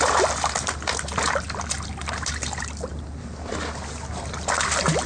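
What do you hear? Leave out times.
A hooked pink salmon (humpy) thrashing in the shallows at a pebble shore as it is landed.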